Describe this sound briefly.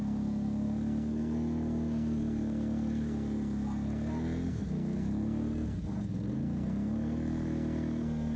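ATV engine revving hard and held at high revs while the quad is stuck in deep mud.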